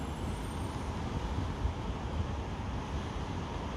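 Steady, distant roar of a McDonnell Douglas MD-11F freighter's jet engines heard from far across the airfield, with wind rumbling on the microphone.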